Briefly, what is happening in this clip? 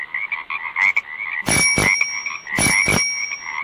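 Frog croaking over and over.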